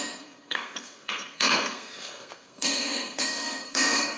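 Hand hammer striking a punch driven into a red-hot block of tool steel on an anvil, punching a hole through it. A few light taps are followed by four heavy blows at uneven intervals, each with a bright metallic ring.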